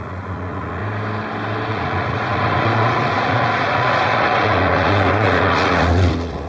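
A car approaching and passing by. Its engine hum grows steadily louder, peaks about six seconds in, then drops in pitch as it goes past and fades away.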